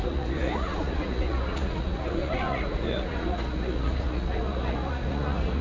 Civitavecchia, platform - white arrow
a group of tourist discussing the possibilities and cost of upgrading their tickets from a regular train to an express train. the train is idling on a platform nearby, projecting a loud, high-pitched buzz. you could see that the noise was disturbing for the people, most of them being distracted, frowning and having difficulties to communicate due to it.
Rome, Italy, September 2014